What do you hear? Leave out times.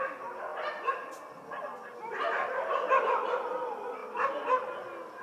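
Several dogs barking and yelping at once in a continuous, overlapping chorus.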